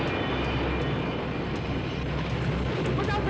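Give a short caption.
Fire roaring: a loud, steady rush of flames filling a room after a sudden burst into flame.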